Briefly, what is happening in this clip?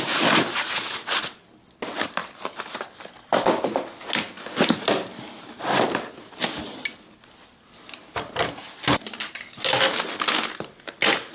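Plastic stretch wrap and packaging being pulled, torn and crinkled by hand, in irregular rustles, with short sharp clicks and knocks as packed parts are handled.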